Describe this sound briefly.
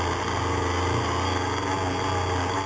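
DJI Phantom quadcopter's brushless motors and propellers buzzing steadily in flight, heard from the camera mounted on the drone.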